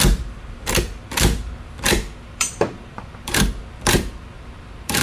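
Sharp metallic clicks and clacks from the action of a Winchester 1892 lever rifle being worked by hand, about eight of them at uneven intervals, as rounds are cycled through it in a feeding check.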